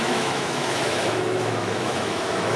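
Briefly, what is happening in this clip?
Several full-size pickup truck engines revving hard, their pitches rising and falling over each other, with now and then a bang of trucks colliding.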